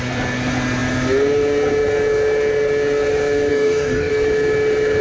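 A Yamaha Slider scooter's tuned 70cc two-stroke engine under way: its revs jump up about a second in, then hold a high, steady whine. Wind noise runs under it.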